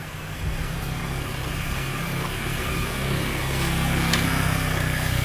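Motorbike engine running steadily at low speed as the bike rolls along a street, heard from on the bike, with road and wind noise.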